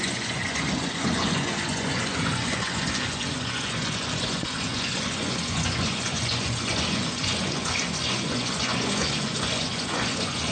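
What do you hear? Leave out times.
Steady hiss of water running from a bathtub tap, with a few light clicks now and then.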